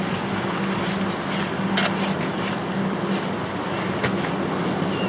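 Steady wind and sea noise with a constant low hum, broken by a few light clicks.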